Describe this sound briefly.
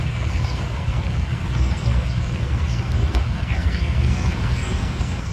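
Outdoor nature ambience: a steady low rumble under an even hiss, with scattered short high chirps.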